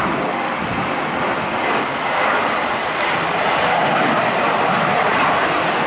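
Jet engines of a Boeing 737 airliner running at takeoff thrust as it climbs out, a broad steady roar that grows louder about three and a half seconds in.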